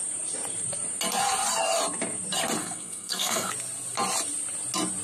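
Metal spatula stirring chicken pieces in thick gravy in a kadai, scraping through the food and clinking against the pan about five times.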